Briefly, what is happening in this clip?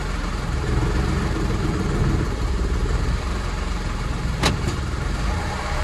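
2007 Lexus IS250's 2.5-litre V6 idling steadily in drive, heard from inside the cabin as a low, even rumble.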